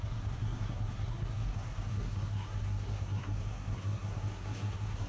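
A 1968 Ford Mustang's engine idling steadily, a low, even rumble.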